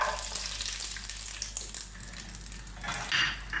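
Cashew nuts sizzling as they are dropped into hot melted ghee in a nonstick kadai. The sizzle starts suddenly just after the start, and a wooden spatula stirs them near the end.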